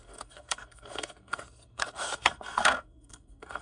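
Small cardboard product box being opened by hand: card flaps and the inner tray scraping and rustling, with light clicks and taps on a wooden table, busiest about two to three seconds in.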